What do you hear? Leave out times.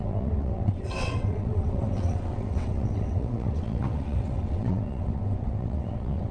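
Meitetsu limited express train running, a dense low rumble with scattered clicks and rattles.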